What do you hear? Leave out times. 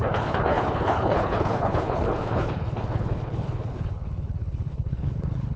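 Bajaj Dominar's single-cylinder engine running at low speed, heard from the rider's position with wind and tyre noise.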